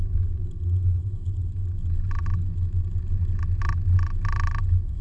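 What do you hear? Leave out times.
Perodua Bezza's 1.3-litre 1NR-VE engine and tyre road noise heard inside the cabin at highway speed: a steady low drone, broken by a few short sharp ticks.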